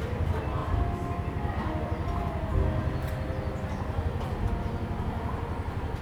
Zhongzhi Rd., Yuli Township - small Town
small Town, Sitting under a tree
Zoom H2n MS +XY
Yuli Township, Hualien County, Taiwan, 7 September